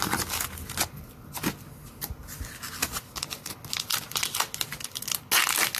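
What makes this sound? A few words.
foil wrapper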